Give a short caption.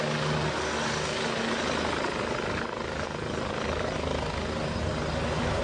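Bell 429 helicopter running close by: the steady, loud noise of its rotor and twin turbine engines.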